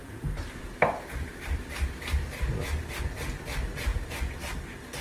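Chef's knife chopping onion finely on a wooden cutting board: one sharp knock about a second in, then steady, rapid cuts at about four a second.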